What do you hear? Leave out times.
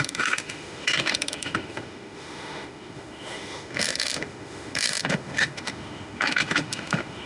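Ratchet wrench and socket loosening the lug nuts on a garden tractor's rear wheel: irregular clusters of short metallic ratchet clicks and clinks.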